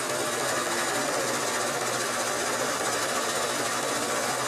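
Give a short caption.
Sewing machine running steadily at speed, its needle stitching rapidly without pause, as a hooped cloth is guided by hand for free-motion embroidery.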